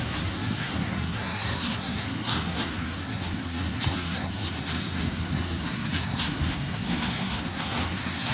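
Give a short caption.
A long freight train of open-top wagons rolling past at steady speed: a continuous rumble and rushing of wheels on rail, with scattered sharp clicks as the wheels cross rail joints.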